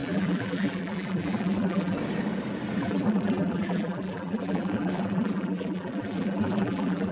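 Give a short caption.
An approaching train, its running noise and low engine hum growing steadily louder.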